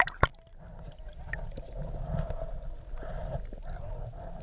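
Muffled underwater noise through a waterproof camera housing, with two sharp knocks of the housing being handled just after the start, then a steady low murmur that swells about once a second.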